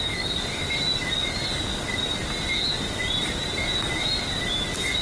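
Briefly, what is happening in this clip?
Insects chirring steadily in a high, continuous trill.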